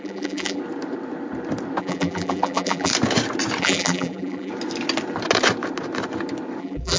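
Scattered small clicks and taps of a screwdriver and fingers on the metal chassis of a model locomotive as the motor mount screw is driven in and the parts are fitted, the sharpest click about three and a half seconds in, over a faint steady hiss.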